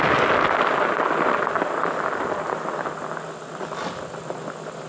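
Two Onewheel XR boards rolling over a gravel-and-grass trail, a rushing tyre noise with small crackles of gravel that fades steadily as the boards move away.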